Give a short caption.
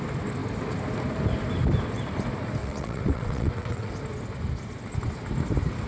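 A vehicle driving over an unpaved road: a steady low rumble with frequent bumps and thumps from the rough surface.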